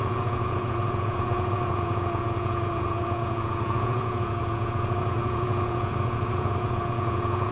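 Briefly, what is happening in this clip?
Polaris 800 RMK snowmobile's two-stroke 800 twin with an SLP aftermarket pipe running steadily under way across snow.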